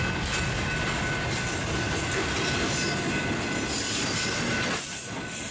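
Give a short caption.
BNSF double-stack intermodal train's well cars rolling past: a loud, steady rumble and clatter of steel wheels on rail.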